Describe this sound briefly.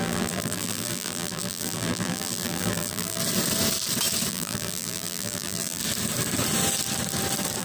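Whole shiitake mushrooms sizzling on a hot teppanyaki steel griddle: a steady sizzle with frequent crackling pops and a few louder snaps.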